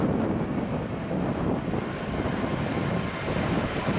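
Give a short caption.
Twin-engine Airbus A330 airliner on final approach.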